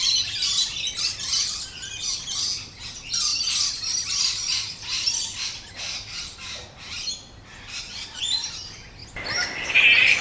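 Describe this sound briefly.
A flock of birds feeding in a flowering eucalyptus, keeping up a dense chatter of high chirps and squawks.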